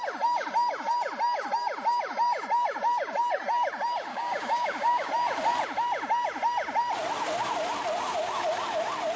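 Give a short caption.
Emergency vehicle siren in a fast yelp.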